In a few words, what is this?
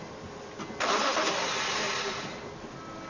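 car engine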